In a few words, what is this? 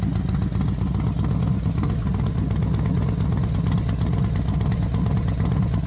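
rumble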